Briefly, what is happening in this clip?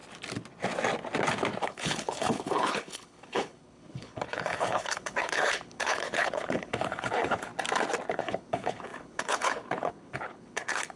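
Plastic wrap crinkling and tearing as a sealed trading-card box is unwrapped.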